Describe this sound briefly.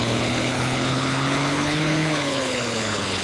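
Small gas engine of a Craftsman handheld pole tool revving up and easing back toward idle again and again as the throttle is worked.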